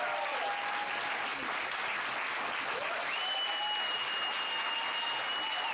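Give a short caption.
Audience applauding with voices calling out.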